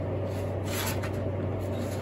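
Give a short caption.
Sheets of paper rustling and sliding as drawings are shuffled on a pile and one is lifted, in several short bursts of rustle over a steady low hum.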